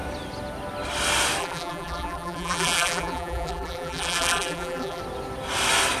National Chiang Kai-shek Memorial Hall, Taipei - Flag Raising Ceremony
Flag Raising Ceremony, National anthem, Pull the flag-raising, Sony ECM-MS907, Sony Hi-MD MZ-RH1